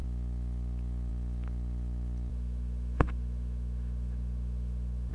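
A steady low hum with a stack of buzzy overtones, and a single sharp click about three seconds in.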